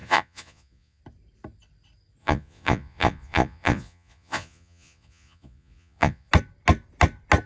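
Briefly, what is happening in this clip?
Bamboo being chopped with a blade.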